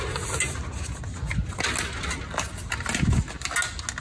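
Black plastic air-filter cap being handled and pushed back onto the air filter housing, a series of light clicks and knocks that come more thickly in the last second.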